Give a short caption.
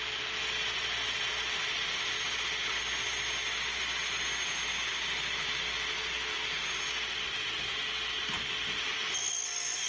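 Automatic miter saw running and cutting PVC pipe, with a steady hiss of blade and cutting noise.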